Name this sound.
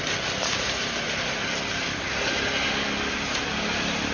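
vehicle engine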